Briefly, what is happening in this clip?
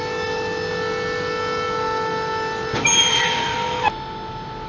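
Steady mechanical whine of shop machinery, several tones held at once.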